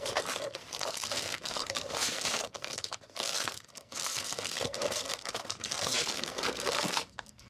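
Clear plastic sleeves and the vintage paper tickets inside them crinkling and rustling as they are flipped through by hand, in runs broken by short pauses, with a quieter lull near the end.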